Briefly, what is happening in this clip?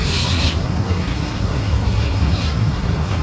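Monk parakeets calling in short, harsh squawks.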